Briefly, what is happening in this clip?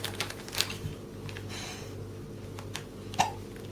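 Thin plastic packaging crinkling in short, irregular bursts as a crawling baby's hand presses and drags it on a rug.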